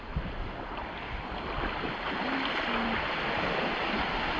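Sea waves washing with wind buffeting the microphone, swelling louder near the end. A faint voice calls briefly about two and a half seconds in.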